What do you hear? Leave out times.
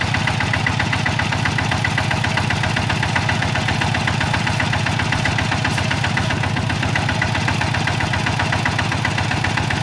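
Single-cylinder diesel engine of a two-wheel walking tractor idling with a steady, even chugging.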